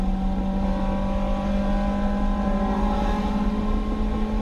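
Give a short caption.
Acura RSX Type-S's K20 four-cylinder engine pulling hard at high revs under steady throttle, heard from inside the cabin. Its pitch climbs slowly and evenly as the car gains speed.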